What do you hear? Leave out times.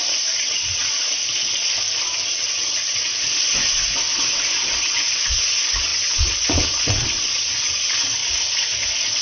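Oil sizzling steadily under milkfish pan-frying.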